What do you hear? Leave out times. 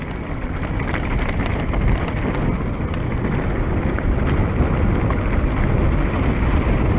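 Wind buffeting a rider's body-mounted camera microphone, with the rumble and rattle of a mountain bike rolling over rough trail.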